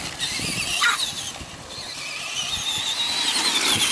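High electric motor whine rising and wavering in pitch as a Traxxas Bigfoot RC monster truck is driven hard across dirt, mixed with the steady whine of drone propellers overhead.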